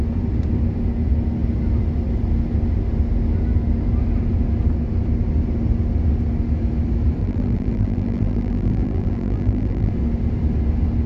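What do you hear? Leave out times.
Airbus A380's four jet engines at takeoff thrust, heard from the cabin over the wing during the takeoff roll and initial climb: a loud, steady rumble with a strong low hum that holds unchanged throughout.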